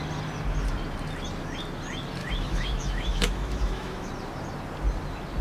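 Small birds chirping in the background: a run of short, quick chirps, busiest in the first half, over a steady low background hum. A single sharp click about three seconds in.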